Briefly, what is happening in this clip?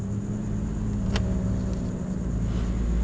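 Kitten growling low and almost without pause while eating fish, guarding its food from the other cat.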